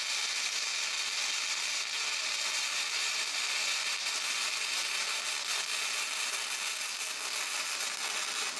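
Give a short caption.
Electric arc welding on steel: the steady crackling hiss of the arc as a ring is welded onto a skid-steer bucket.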